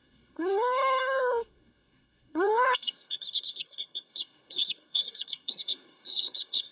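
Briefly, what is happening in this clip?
Kittens meowing, several of them one after another.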